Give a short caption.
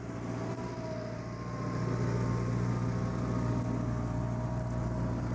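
Fendt 412 tractor's diesel engine running steadily under load, pulling a square plough through the soil.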